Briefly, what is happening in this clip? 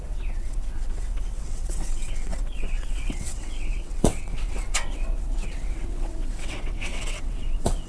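Hand work around a motorcycle engine: scattered light clicks and knocks with rubbing as an oily spill is wiped up with a rag, plus faint high squeaky sounds now and then.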